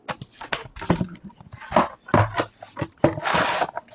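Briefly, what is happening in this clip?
Unboxing a trackball: a cardboard box, plastic packaging and paper leaflets being handled, rustling and scraping with irregular clicks and knocks.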